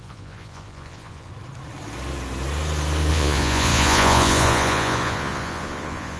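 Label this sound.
car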